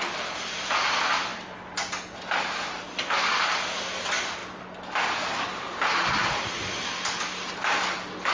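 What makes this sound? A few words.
knitting machine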